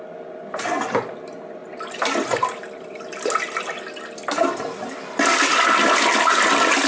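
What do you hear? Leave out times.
A 2002 Crane Plumbing Galaxy toilet flushing with its lever held down, because its flapper is broken. A few short knocks come first.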